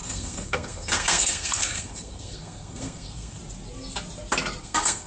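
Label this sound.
power drill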